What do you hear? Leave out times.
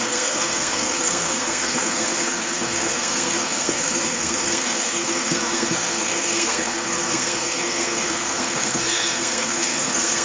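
Shower running: a steady hiss of water spraying from the showerhead and splashing over a person standing under it.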